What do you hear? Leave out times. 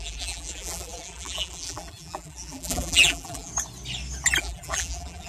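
Budgerigars fluttering their wings.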